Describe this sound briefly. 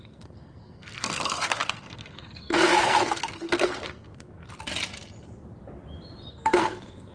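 Several loud bursts of rustling handling noise.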